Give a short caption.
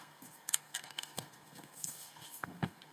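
Plastic LEGO bricks clicking and knocking against each other and on a tabletop as a BrickHeadz figure is handled and pressed onto its black baseplate. A dozen or so scattered sharp clicks.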